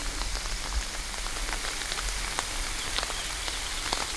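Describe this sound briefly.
Outdoor ambience: wind rumbling on the microphone.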